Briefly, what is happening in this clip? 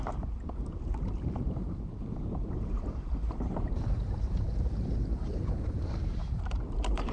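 Wind buffeting the microphone over water moving around a plastic kayak.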